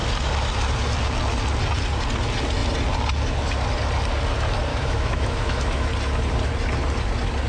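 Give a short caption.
1943 Fordson Model N's 4.4-litre four-cylinder petrol/TVO engine running steadily under load as it pulls a two-furrow trailed plough through the soil.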